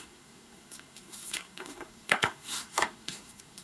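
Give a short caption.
Cardstock being folded by hand along its score lines, with short crisp paper rustles and scrapes, and a bone folder rubbed along the crease.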